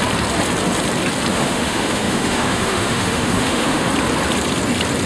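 Steady ambient noise of a busy pedestrian street crowd walking, an even hiss of footsteps and movement without any one clear event.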